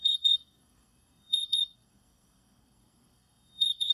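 Personal radiation dosimeter alarming: three pairs of loud, high-pitched beeps about two seconds apart. Its alarm threshold is set low, and a 10 microcurie cesium-137 test source is setting it off.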